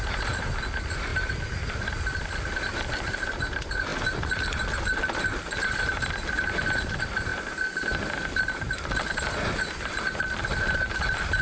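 Mountain bike riding over a rough dirt trail: a continuous rumble of tyres, rattling over bumps and wind buffeting the microphone. A steady high-pitched tone runs throughout.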